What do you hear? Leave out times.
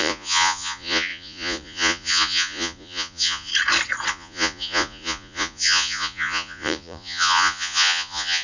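Close-miked chewing and crunching of small purple ice pieces, a dense, unbroken run of crisp crackling bites.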